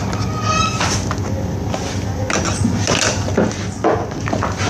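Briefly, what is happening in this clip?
Metal ladle stirring soup in a metal stockpot, with irregular clinks and knocks against the pot's sides.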